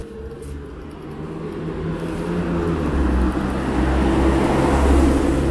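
A car on the road beside the pavement: engine and tyre noise growing louder over the first few seconds, loudest about five seconds in as it comes close.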